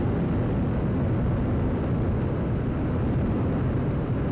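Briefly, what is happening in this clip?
TVS NTORQ 125 scooter ridden at about 80–90 km/h.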